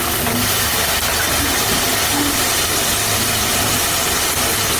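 Spice paste frying in oil in an aluminium pan, a low, steady sizzle; the masala is fully fried, with the oil separating out.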